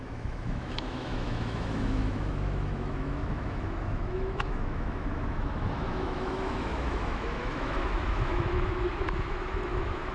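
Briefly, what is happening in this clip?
City street traffic heard from a moving electric scooter.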